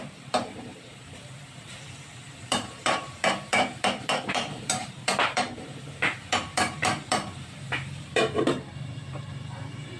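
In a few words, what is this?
spatula stirring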